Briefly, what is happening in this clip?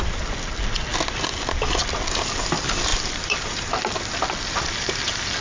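Beef slices sizzling and frying in a metal pan on a portable gas stove, with scattered clicks of metal tongs and chopsticks against the pan and bowls.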